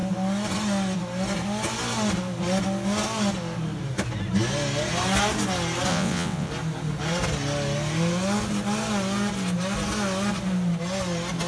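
Off-road 4x4's engine under load in a deep trench, revving with its pitch rising and falling over and over as the throttle is worked.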